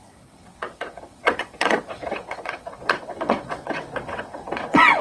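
Irregular clicks, taps and knocks of hand tools and wiring being handled during horn wiring work, with a brief squeak sliding down in pitch near the end, the loudest sound.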